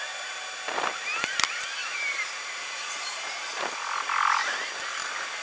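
Outdoor background of short chirping animal calls, with a few sharp knocks and clicks from an aluminium stepladder being climbed and stood on.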